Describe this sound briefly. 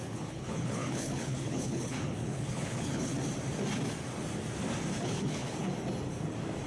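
Container flatcars of a long freight train rolling past: a steady rumble of steel wheels on the rails, with clicks as wheels cross rail joints.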